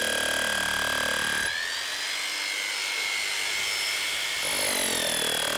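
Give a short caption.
Bosch GSH 5 E electric demolition hammer chiselling into concrete. Its motor runs with a steady whine that sags in pitch each time the chisel is pressed in and hammers.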